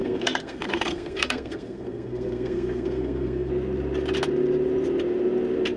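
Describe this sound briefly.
A vehicle engine running while driving.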